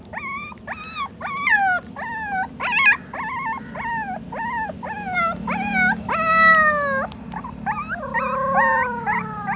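Young puppy crying: a quick series of short, high whimpering yelps, each falling in pitch, about two a second. Around six seconds in comes one longer drawn-out cry, and near the end a few longer wavering whines.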